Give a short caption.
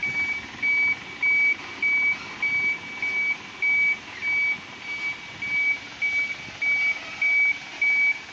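Forklift's warning beeper sounding.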